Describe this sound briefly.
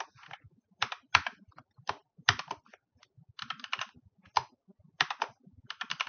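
Typing on a computer keyboard: runs of quick keystrokes broken by short pauses.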